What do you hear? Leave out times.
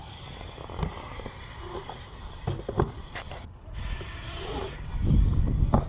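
BMX bike tyres rolling on a concrete skatepark with a steady hiss, broken by several sharp knocks and clacks of the bike hitting and landing on the ramps.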